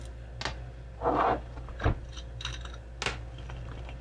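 Metal two-part soft-plastic bait injection mold being handled and opened on a plastic cutting board: scattered clicks and knocks of metal, with a short scrape about one and a half seconds in and the sharpest knock near the end.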